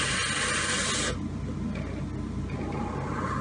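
Wotofo Lush RDA drawn on while the coil fires: a steady hiss of sizzling coil and air rushing through the dripper's airflow, which stops about a second in.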